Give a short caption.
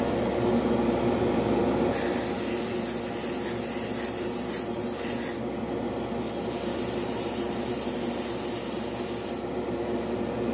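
Airbrush spraying paint in repeated bursts: a hiss that stops and starts several times, over a steady motor hum.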